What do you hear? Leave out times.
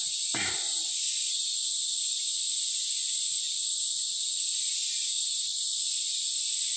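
Steady, high-pitched chorus of forest insects, with a thin continuous whine on top.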